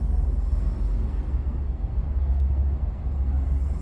Kinzie St., Chicago IL - distant trains and traffic
IL, USA, 21 August 2009, 17:20